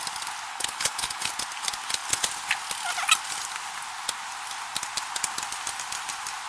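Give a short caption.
A screwdriver and small hand tools clicking, tapping and scraping on the metal fittings of a MerCruiser Bravo II stern drive at the trim-ram pivot: a steady run of small irregular ticks.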